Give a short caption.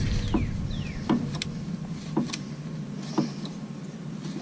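New oil filter being spun onto its mount by hand: a run of light clicks with short, falling squeaks between them.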